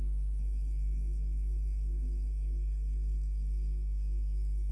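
Steady low electrical hum with a row of faint higher overtones and a light hiss, unchanging throughout.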